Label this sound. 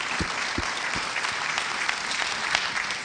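applause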